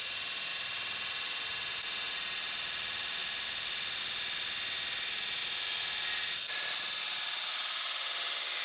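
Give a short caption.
Belt grinder running with a steel saw-blade blank held against the abrasive belt: a steady, high-pitched grinding hiss.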